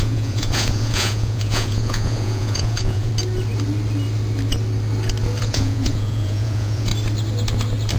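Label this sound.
wrench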